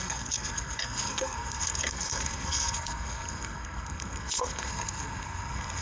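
Pine cones burning in a clay shichirin grill, crackling and popping irregularly, with a louder double clack about four and a half seconds in as the grill is tended.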